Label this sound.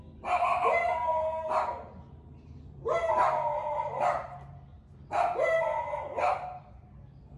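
dog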